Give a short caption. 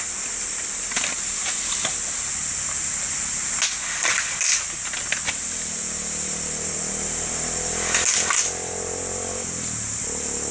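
Bamboo culm being chopped: irregular sharp strikes, about fifteen, some in quick pairs, over a steady high insect buzz.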